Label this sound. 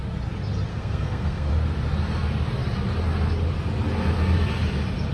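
traffic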